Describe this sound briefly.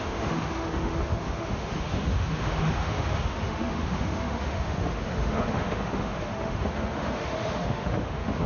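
Several hobby stock race car engines running on the track, their pitch rising and falling, with wind buffeting the microphone.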